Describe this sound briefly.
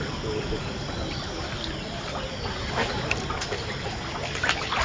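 Floodwater sloshing and trickling around a man's legs as he wades slowly through deep water, with small splashes now and then and faint bird calls behind.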